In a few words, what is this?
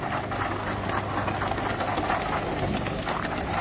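steam locomotive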